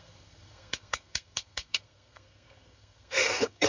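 Six quick sharp taps as the parts of an electric fan motor are handled, then a person coughs twice, louder than the taps.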